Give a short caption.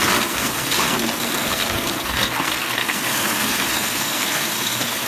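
Shark upright vacuum cleaner running on carpet, sucking up a pile of hard, crunchy debris that clinks and rattles up into it in a steady hail of small clicks.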